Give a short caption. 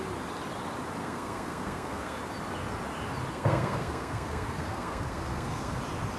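Outdoor ambience.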